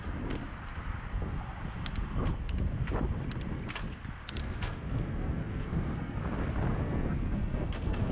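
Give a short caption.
Wind buffeting the microphone of a camera on a moving bicycle.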